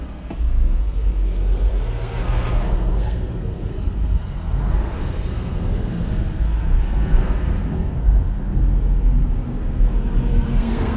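A car's engine and tyre noise heard from inside its cabin, a steady low rumble that grows louder about half a second in as the car pulls away and drives along a city street.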